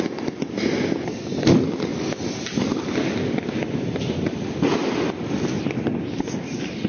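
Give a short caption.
Many firecrackers going off at once, near and far, merging into a continuous crackling din with sharp cracks throughout.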